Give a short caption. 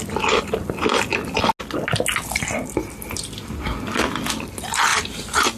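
Close-miked eating: crunchy bites into burgers and fried food, with chewing in between. The sound breaks off abruptly several times and starts again.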